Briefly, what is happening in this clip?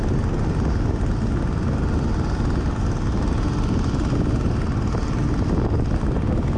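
Steady rumble of a vehicle travelling at speed along a paved road, with wind rushing over the microphone.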